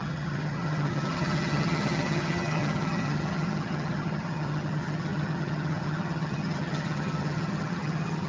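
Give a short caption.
A vehicle engine running steadily with a low drone.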